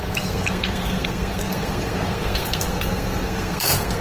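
Desi ghee heating in an aluminium pot, with faint scattered crackles and one sharper pop about four seconds in, over a steady low hum.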